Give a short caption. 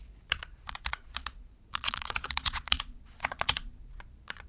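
Mechanical keyboard with Gateron Oil King v2 linear switches being typed on, keystrokes coming in quick runs of clacks separated by short pauses.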